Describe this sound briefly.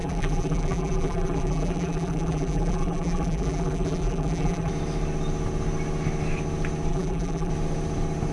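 A steady low mechanical hum, as from a running motor, with a few faint clicks.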